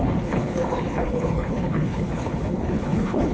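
A utensil stirring thick cake batter in a glass mixing bowl: soft wet churning with a couple of light clicks of the utensil against the glass.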